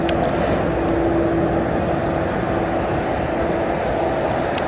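Boeing 777 on final approach, its twin jet engines droning steadily with a held tone, mixed with wind noise on the microphone.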